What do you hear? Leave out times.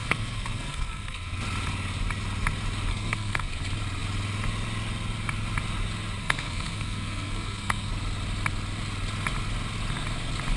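Big adventure motorcycle's engine running steadily on a rough gravel trail.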